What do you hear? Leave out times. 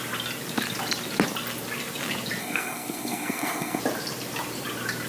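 Pet drinking fountain trickling, with a steady run of small drips and splashes.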